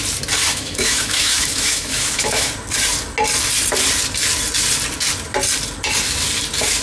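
A spatula stirring and scraping whole spices around a dry nonstick wok, the seeds and pods rattling against the pan in a quick, uneven run of strokes as they toast.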